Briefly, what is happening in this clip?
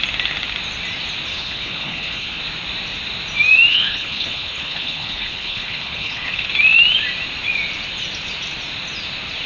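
Forest-garden ambience.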